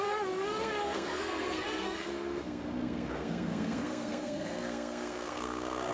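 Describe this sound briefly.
Racing buggy's engine revving hard on a dirt track.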